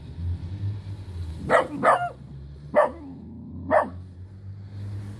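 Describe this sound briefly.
Miniature dachshund barking: about a dozen single sharp barks at irregular gaps, some in quick pairs.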